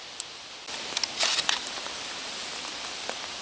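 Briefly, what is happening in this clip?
Small wood fire burning in a stainless steel wood gas camping stove, just lit.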